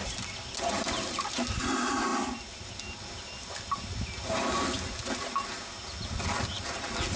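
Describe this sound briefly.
Two Asian elephants feeding from buckets of rice: a few short, breathy bursts, among many small knocks and clicks.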